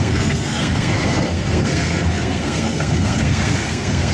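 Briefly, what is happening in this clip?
Freight gondola cars rolling slowly along the track in a switching move, with a steady rumble of steel wheels on rail.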